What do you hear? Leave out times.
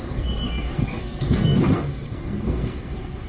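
Inside a Bombardier MultiLevel commuter coach running at speed: a steady rumble of wheels on rail, with a string of short high squeaks and a few heavy low jolts. The rider thinks the squeaking comes from the joint between the cab car and the car behind it.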